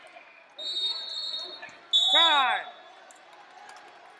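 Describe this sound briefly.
Sounds of a wrestling bout in a large hall.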